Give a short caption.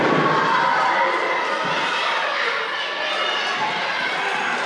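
Several loud thuds of wrestlers' bodies hitting the wrestling ring.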